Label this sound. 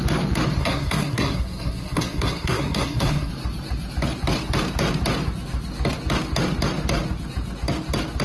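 power hammer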